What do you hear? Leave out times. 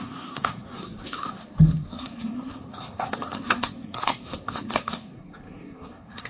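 Scraping and sharp plastic clicks as a thin pry tool works around the rim of an original Hyundai Ioniq door speaker to free it from its plastic mounting bracket.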